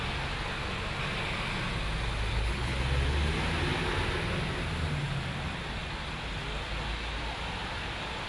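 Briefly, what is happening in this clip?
Rain and traffic on a wet city street.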